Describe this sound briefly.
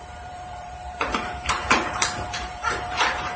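Scattered light clicks and knocks of supplies being handled while a piercing is set up.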